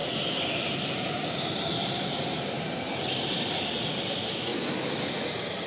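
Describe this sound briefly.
Go-karts driving on the track: steady loud motor noise, its pitch sliding up and down as they speed up and slow down.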